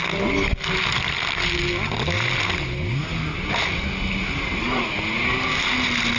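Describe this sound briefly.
Racing jet ski engine at speed, its pitch rising and falling again and again as the throttle is worked through the chop, with a constant rush of wind and spray over the helmet microphone and scattered sharp slaps of the hull on the water.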